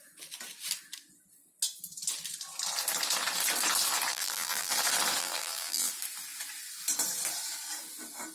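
Hot oil in an iron karahi sizzling as a rice papad fries, starting suddenly about one and a half seconds in, loudest a couple of seconds later, then dying down, with light clicks of a metal slotted spoon against the pan. The gas is already off and the oil is frying on its stored heat.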